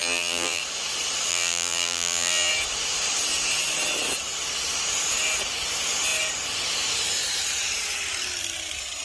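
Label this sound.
angle grinder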